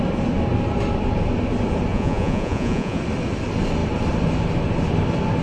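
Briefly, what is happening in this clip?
AnsaldoBreda tram running at speed, heard from inside the passenger car: a steady rumble of wheels on rail, with a steady hum from its variable-frequency traction drive and a few light knocks from the track.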